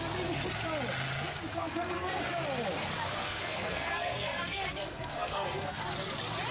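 Off-road 4x4 engines running hard through mud, with many voices shouting and yelling over them.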